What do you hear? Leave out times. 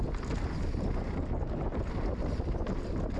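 Enduro motorcycle engine running under way, mixed with heavy wind noise on the microphone.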